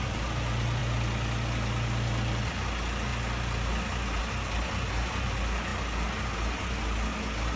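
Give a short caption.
Mitsubishi 550-horsepower turbocharged marine diesel engine running steadily, heard up close in the engine room.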